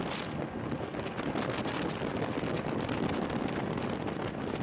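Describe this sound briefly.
LAV-25 armoured vehicle's diesel engine running as the vehicle drives, with heavy wind buffeting the microphone.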